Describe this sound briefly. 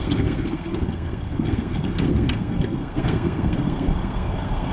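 Mitsubishi Pajero four-wheel drive crawling up a rocky track at low speed, its engine running under load, with scattered knocks and crunches of rocks under the tyres.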